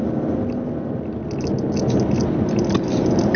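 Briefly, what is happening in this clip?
2015 Ford Mustang EcoBoost's 2.3-litre turbocharged four-cylinder engine running, with tyre noise on a wet road, heard from inside the cabin.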